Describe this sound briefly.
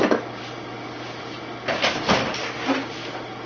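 Dishes and a spoon clinking and clattering at irregular intervals as cat food is dished out, over a steady low hum.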